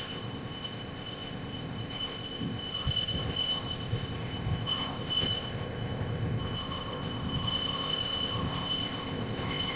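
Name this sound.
altar bell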